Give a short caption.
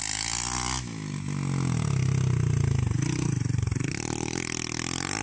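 Motorcycle engine revving hard on a launch from a standing start, its pitch rising and falling as it pulls away.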